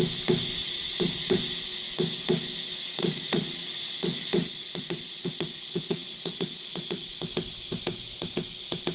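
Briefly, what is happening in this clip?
TIG welding arc from a Fronius TransTig 210 running in pulse mode at 75 amps.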